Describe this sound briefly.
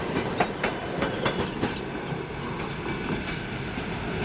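A train running past close by, its wheels clattering steadily over the rail joints.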